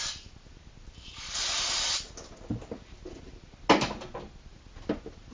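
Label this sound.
spray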